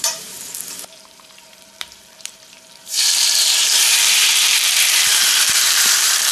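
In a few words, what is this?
frying food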